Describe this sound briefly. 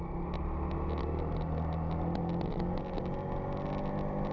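Small Honda motorcycle engine running while riding, its note climbing slowly.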